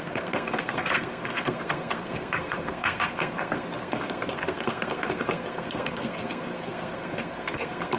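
A stir stick tapping and scraping against a small mixing cup while two-part epoxy is stirred, making quick, irregular clicks, several a second.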